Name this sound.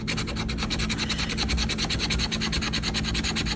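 scratch-off ticket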